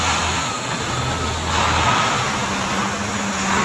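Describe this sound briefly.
Scania heavy-haul truck's diesel engine running as it passes close by slowly, pulling a heavy-equipment low-loader, with a steady low drone.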